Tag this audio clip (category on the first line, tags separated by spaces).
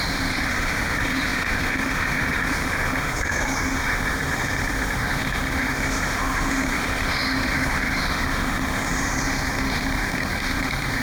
Soundscapes > Nature
natural-soundscape field-recording nature modified-soundscape sound-installation weather-data raspberry-pi soundscape phenological-recording alice-holt-forest data-to-sound Dendrophone artistic-intervention